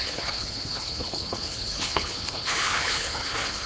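Insects droning in a steady high pitch, with a few light clicks and a brief rustle about three seconds in.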